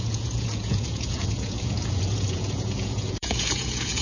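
Garden hose running, water splashing steadily over a headless iguana carcass to rinse out the blood. The sound drops out for an instant about three and a half seconds in.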